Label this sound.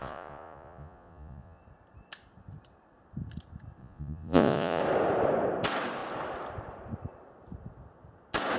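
revolver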